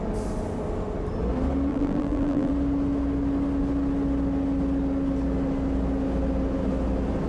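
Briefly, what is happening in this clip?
Volvo B7TL double-decker bus's diesel engine and driveline running under way, heard from the upper deck, with a steady whine that slowly drifts down.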